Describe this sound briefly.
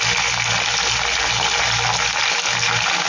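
Chicken pieces deep-frying in hot oil in a stainless steel pot, a steady sizzle that runs without a break.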